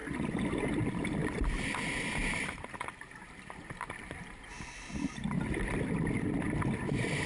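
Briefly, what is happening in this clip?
Scuba diver breathing through a regulator underwater.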